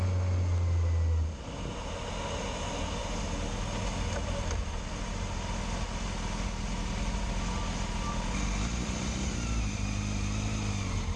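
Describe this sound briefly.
Yamaha Fazer motorcycle engine running at a steady cruise with wind noise over the microphone.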